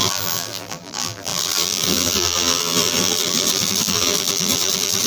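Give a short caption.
Two-stroke twin-cylinder engine of a 1977 Suzuki DT9.9 outboard, pull-started: a few short bursts.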